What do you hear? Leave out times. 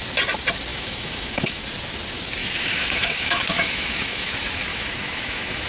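Onions, tomatoes and green peppers sizzling in a hot cast iron skillet while a metal spoon stirs them, with frequent clicks and scrapes of the spoon on the iron.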